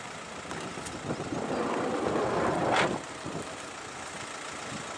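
A motor vehicle passing close by, its noise building for about a second and a half and falling away soon after a sharp knock about three seconds in.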